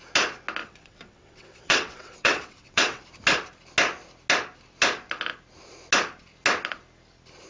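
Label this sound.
hammer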